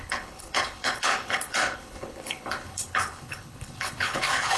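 Spoon stirring thick, sticky nut butter and coconut oil in a small bowl: faint, scattered clicks and scrapes of the spoon against the bowl, the loudest a little under two seconds in.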